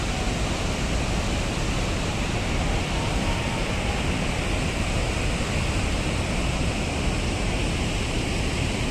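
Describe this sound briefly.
Water discharging from a dam outlet into a concrete spillway channel: a loud, steady rush of churning white water.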